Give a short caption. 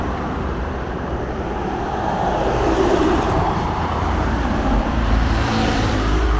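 Road traffic: a series of cars passing one after another, each swelling and fading, over a steady low rumble.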